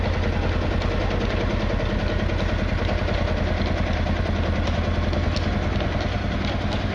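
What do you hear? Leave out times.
Vintage tractor engines running steadily as the tractors drive slowly past, with a strong low engine beat.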